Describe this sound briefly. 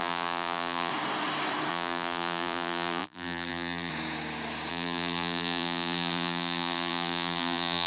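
A heavy truck passing on a wet road with a steady hiss. After a sudden break, a loaded Hino 300 dump truck's diesel engine works hard uphill, its pitch dropping and climbing again several times as it changes gear.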